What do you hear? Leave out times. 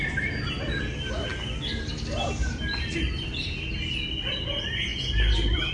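Several caged white-rumped shamas (murai batu) singing at once: a dense, overlapping stream of whistled phrases and rapid notes.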